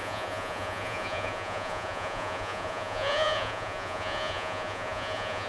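Three short, faint animal calls about a second apart, each rising and falling in pitch, the first the loudest, over a quiet outdoor hiss.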